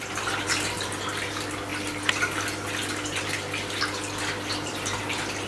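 Water of a stone column fountain trickling down the polished quartzite column into its stone basin, with many small drips and splashes, over a faint steady low hum. The sound fades in over the first half second.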